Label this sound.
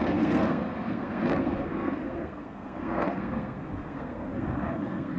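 jet engine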